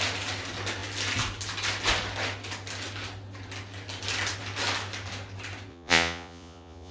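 Irregular rustling and shuffling as someone moves about on a fabric dust sheet, with one sharp click about six seconds in.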